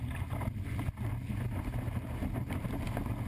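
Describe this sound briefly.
Water rushing and spraying past a GoPro mounted on a wakeboard as the rider is pulled up and rides behind the boat, over a steady low hum from the tow boat's engine.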